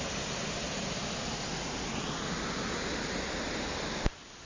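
Hooker Falls waterfall rushing steadily. About four seconds in, a sharp click cuts it off, and a louder low rumble with much less hiss follows.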